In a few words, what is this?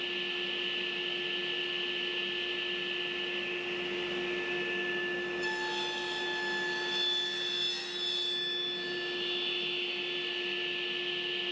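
table saw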